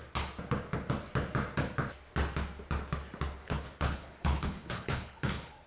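Basketballs dribbled fast and low on a tiled floor: a quick, uneven run of sharp bounces, about four a second, each with a low thud and a short echo of a small room.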